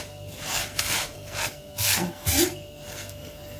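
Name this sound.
hand mixing dough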